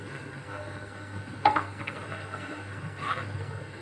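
Metal spoon stirring rice, milk and broth in an aluminium pan, mostly soft, with one sharp clink of the spoon against the pan about one and a half seconds in and a lighter one near three seconds.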